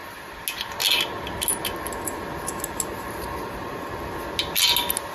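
Several light clicks and metallic clinks, the loudest cluster about four and a half seconds in, as small metal shims and washers are handled and set on the rocker stud stand of a VW Type 1 cylinder head.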